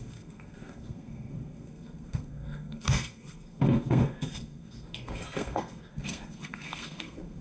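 Craft tools handled on a tabletop: a sharp knock about three seconds in and two more in quick succession a second later, with softer clicks and rustling between.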